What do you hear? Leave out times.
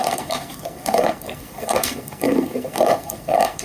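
A person chewing and crunching dry chunks of edible clay.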